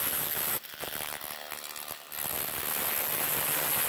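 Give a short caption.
Handheld 1 kW laser rust remover ablating rust off a steel plate with a shower of sparks.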